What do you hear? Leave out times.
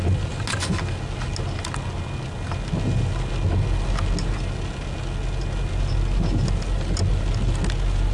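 Rain falling on a car.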